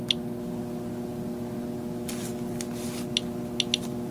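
CRM-100 Geiger counter giving short, high-pitched clicks at irregular intervals, a handful in a few seconds, over a steady low hum. Each click is a count of radiation from a radium-dial compass getting through a sheet of lead and foil. There is a soft rustle in the middle.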